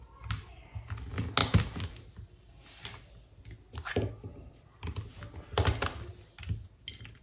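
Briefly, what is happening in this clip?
Plastic pieces of a 3x3 puzzle cube clicking and knocking irregularly as they are handled, fitted and pressed into place while the cube is reassembled.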